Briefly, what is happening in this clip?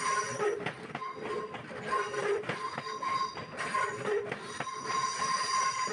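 Electric passenger train rolling slowly through a set of points, its wheels squealing on the curves and clicking over the switches.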